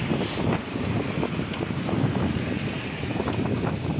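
Wind buffeting a handheld phone's microphone, an irregular rumble, over street noise.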